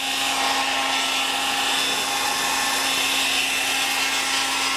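Handheld hair dryer running steadily, a constant motor hum under a loud rush of blown air, heating a sticker's adhesive on a carbon fiber part. The sound cuts in abruptly and holds level without change.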